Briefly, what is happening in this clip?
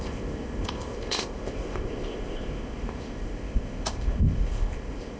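Sharp clicks and taps of a TV main circuit board and hand tools being handled and turned over on a workbench.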